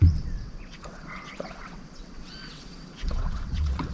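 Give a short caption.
Birds chirping and calling in short notes.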